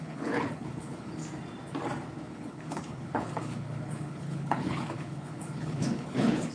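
A steel spoon stirring thin gram-flour batter in a stainless steel bowl, clinking and scraping against the bowl's sides about once a second, loudest near the end.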